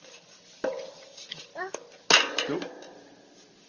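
A toddler's short vocal sounds, one rising in pitch, with a sharp knock about a second in, then a spoken 'Nope.'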